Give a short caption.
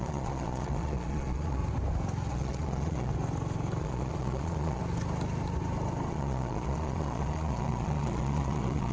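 An engine running steadily at constant speed.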